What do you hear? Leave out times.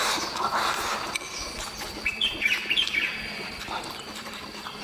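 Close-miked chewing and lip smacking as a person eats cured pork, with a few sharp clicks.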